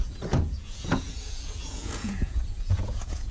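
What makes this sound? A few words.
equipment handling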